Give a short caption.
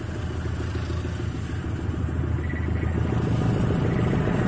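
KAI CC206 diesel-electric locomotive hauling a passenger train, its engine and running gear growing steadily louder as it approaches.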